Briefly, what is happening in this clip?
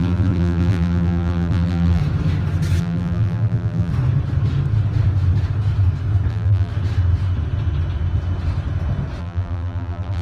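Tram running along street track, heard from the rear of the car: a steady low rumble of wheels and motors.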